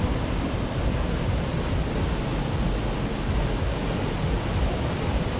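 Small mountain waterfall: a steady rush of falling and splashing water.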